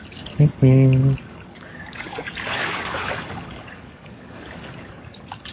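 Sea water washing and trickling among jetty rocks, a soft swell that rises and eases off around the middle.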